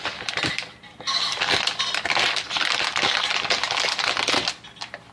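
Plastic bag of peas and carrots crinkling and rustling as it is handled, louder from about a second in.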